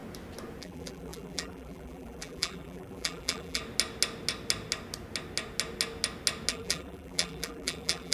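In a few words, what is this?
hammer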